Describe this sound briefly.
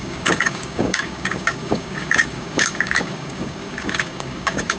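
Metal kitchen tongs clicking and scraping against an air fryer's wire grill basket and a plate as cooked chicken kebab pieces are picked up and moved, in many small irregular clinks.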